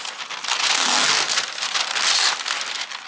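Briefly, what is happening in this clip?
Paper rustling and crinkling as a sheet of diamond-painting cover paper is handled and laid over the canvas.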